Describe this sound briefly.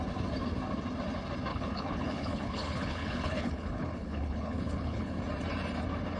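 Heavy diesel earthmoving machinery running steadily, led by a Shantui crawler bulldozer's engine as it pushes rock, with a deep low hum and a dense, even rumble. A faint, thin high whine wavers above it.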